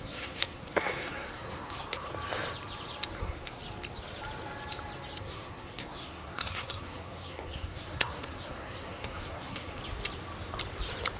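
Crunchy bites and chewing of unripe green mango, heard as many short sharp clicks. Birds call faintly in the background, and a louder low rustle comes near the end.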